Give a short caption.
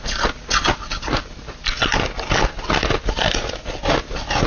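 Close-miked crunching and chewing of blue-dyed freezer frost.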